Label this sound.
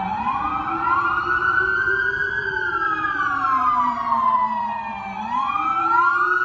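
police siren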